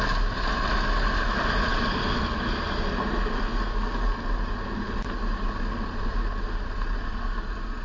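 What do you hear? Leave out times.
A vehicle engine running steadily while under way.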